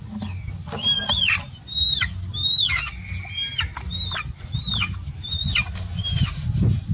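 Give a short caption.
A young chicken peeping in distress.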